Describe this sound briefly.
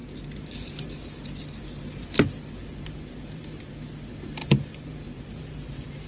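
Scissors snipping the excess nylon fishing line.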